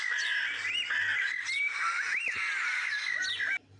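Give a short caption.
Many birds chirping and calling together in a dense, continuous chorus of short rising-and-falling calls.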